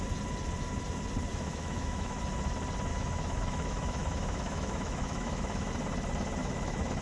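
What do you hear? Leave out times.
Steady helicopter noise heard from aboard: a low rotor and engine rumble with a constant high whine, unchanging throughout.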